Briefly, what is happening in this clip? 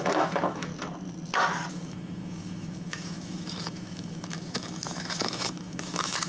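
Plastic marble-run track pieces being handled and snapped together: irregular clicks, taps and scrapes of hard plastic, some sharp and loud, over a faint steady low hum.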